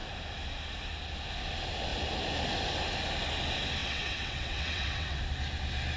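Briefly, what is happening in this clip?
Small waves breaking and washing up a sandy beach.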